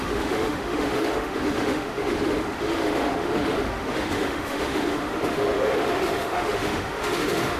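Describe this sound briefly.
Express train running on the line, its wheels clacking over the rail joints against a steady loud rumble.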